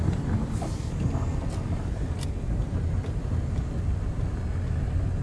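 Car driving along, a steady low rumble of engine and tyres heard from inside the cabin, with a few faint ticks and a brief hiss about a second in.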